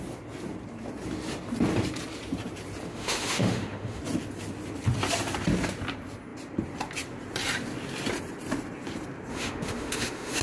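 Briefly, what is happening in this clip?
A perforated metal skimmer scooping boiled rice in a large aluminium pot, with scraping and a few sharp, irregularly spaced knocks against the pot, along with the handling of foam takeaway boxes.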